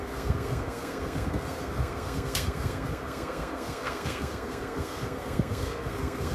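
Whiteboard eraser rubbing across the board in soft irregular strokes, over a steady fan hum, with two light clicks in the middle.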